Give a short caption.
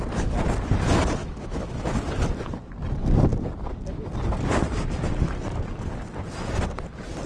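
Wind buffeting the microphone, a steady low rumble that swells and dips, with rustling handling noise over it.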